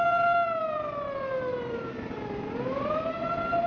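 A siren wailing. Its tone holds steady, sinks slowly over about two seconds, then climbs back up to its full pitch near the end.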